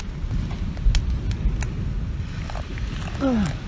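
A few sharp, scattered clicks over a low rumble, with a short falling hum from a person's voice near the end.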